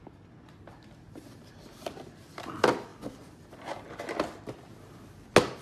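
Cardboard boxes being handled on a table: picked up, slid and stacked, giving a few soft knocks and rustles, with one sharp knock near the end.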